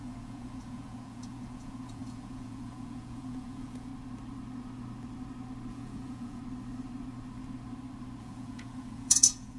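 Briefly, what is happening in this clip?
Steady low background hum with a faint higher tone.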